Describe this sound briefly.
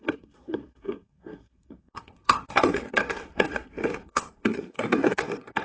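Crunching and chewing of lumps of chalk.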